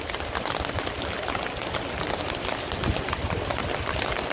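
Autumn rain falling steadily, with many separate close raindrops striking a surface in a dense, irregular patter over a steady rain hiss.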